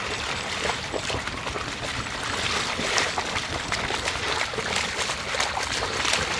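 A dog wading through a shallow pond, water splashing and sloshing around its legs with each stride.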